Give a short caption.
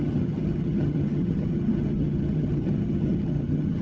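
Cabin noise inside a Boeing 737-800 taxiing after landing: a steady low rumble from its CFM56-7B engines at idle and the rolling airframe.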